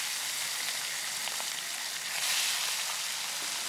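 Olive barb fish frying in hot oil in an iron karahi: a steady sizzle with scattered sharp crackles, swelling briefly about two and a half seconds in.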